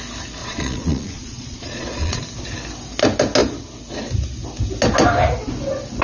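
Wooden spatula stirring dry popcorn kernels in melted butter in a nonstick pot: kernels rattling and scraping across the pan. Sharp clicks and knocks about two, three and five seconds in, and a louder one near the end.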